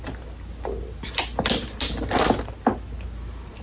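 A cluster of light clicks and knocks, starting about a second in and lasting under two seconds: plastic bottles and a plastic shaker cup being shifted and set into a plastic bin.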